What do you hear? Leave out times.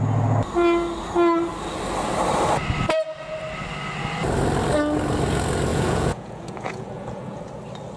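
Several British trains sounding two-tone horns, with short blasts alternating high and low notes, cut one after another. Between the horn blasts is the rumble of trains running through the station.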